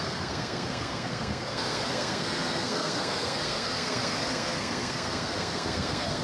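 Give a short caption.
Steady rush of swollen, muddy river rapids, water churning white over rocks.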